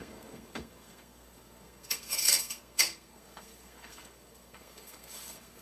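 Metal utensils clinking and clattering as someone rummages for a knife, with a few sharper rattles about two and a half seconds in.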